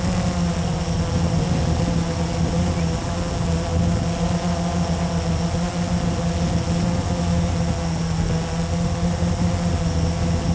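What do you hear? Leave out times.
Blade 350QX quadcopter's four brushless motors and propellers buzzing steadily in flight, heard from the camera mounted on the drone itself.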